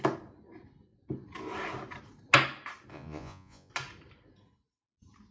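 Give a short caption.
Deck of tarot cards handled on a tabletop: cards shuffling and sliding against each other, with several sharp taps as the deck is knocked and set down on the table.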